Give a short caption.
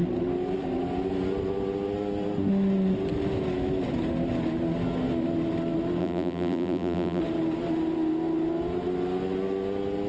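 A dwarf race car's motorcycle-derived engine running hard at full race pace.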